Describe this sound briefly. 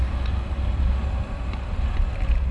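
Wind buffeting the microphone of a moving Yamaha Mio motor scooter: a steady low rumbling rush of riding noise.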